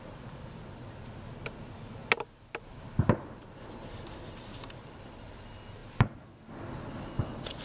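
Fireworks going off: several sharp bangs at irregular intervals, a double bang about three seconds in and the loudest about six seconds in, over a steady background hiss.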